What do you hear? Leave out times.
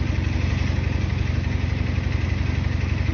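Electrolux W4250S front-loading washer in its final extract, the drum spinning at a steady high speed. A deep, constant hum with a thin steady whine above it.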